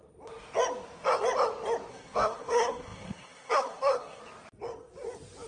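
Two dogs barking in a string of short, repeated barks, coming thick in the middle stretch.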